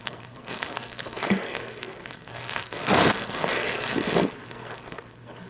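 Fabric rustling and scuffing in a few short scratchy bursts, the loudest a little under three seconds in.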